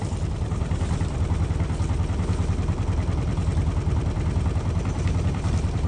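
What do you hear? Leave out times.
A yacht's inboard diesel engine idling with a steady rhythmic knock.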